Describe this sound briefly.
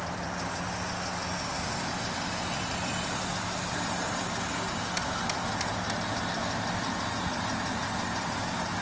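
Steady mechanical hum of a 1950 Studebaker Champion convertible as its power top folds down.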